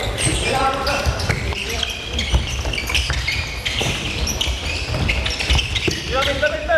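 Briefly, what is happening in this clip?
Handballs bouncing and thudding on a wooden sports-hall court, with players' footsteps and short calls during a fast training drill.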